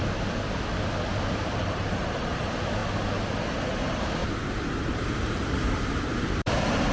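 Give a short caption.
Steady wash of ocean surf, shifting slightly in level at shot changes.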